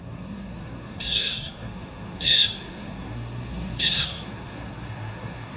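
A jay giving three short, harsh calls spaced a second or more apart: alarm calls at a Cooper's hawk perched nearby.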